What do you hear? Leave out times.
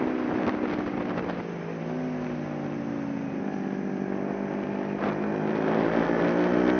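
Kawasaki Ninja 250 parallel-twin sport bike engine heard from on board, its revs swelling up and falling away in long waves as the rider accelerates and rolls off around the track.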